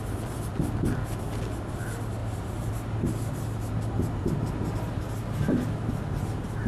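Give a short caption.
Marker pen writing on a whiteboard: short, faint scratching strokes with a few brief squeaks, over a steady low hum.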